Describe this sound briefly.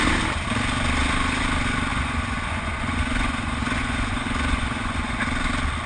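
KTM 400 EXC enduro bike's single-cylinder four-stroke engine running under way over a rough dirt track. Its pitch rises briefly.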